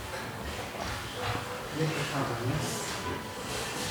Poznan, Winiary district, apartament building at Bonin str - dentists waiting room
sounds of dentist's tools. conversation with the patient and with another patient over the phone. dental technician coming late. stream of popular radios station. in the waiting room, a bored little girl sigh and singing under her breath.